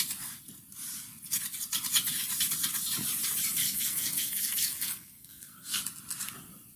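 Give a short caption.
Toothbrush bristles scrubbing dust from the inside of an opened 2015 15-inch MacBook Pro: a dense, scratchy brushing of quick strokes, with a couple of short pauses.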